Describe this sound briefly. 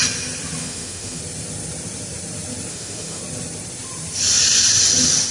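A Quran reciter drawing breath into a handheld microphone in a pause between verses.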